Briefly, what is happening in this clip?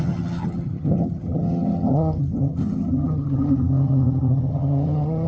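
Rally car engine on a gravel stage.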